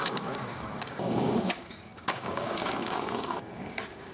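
Skateboard wheels rolling over rough asphalt, with sharp wooden clacks of the board hitting the ground in ollies: a loud one a little over two seconds in and a lighter one near the end.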